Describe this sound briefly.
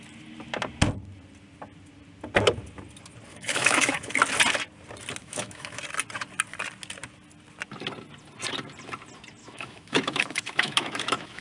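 Rustling and crackling of car floor carpet and fibrous sound-deadening underlay being dragged and pulled out of a stripped car cabin, in irregular bursts, with clicks and clatter of loose wiring and plastic clips. A faint steady hum runs underneath.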